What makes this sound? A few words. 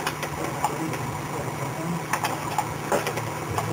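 computer mouse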